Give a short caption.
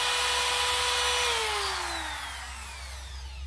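Handheld electric router with a straight bit spinning up to a steady high whine and cutting a groove into a chest freezer's plastic top trim.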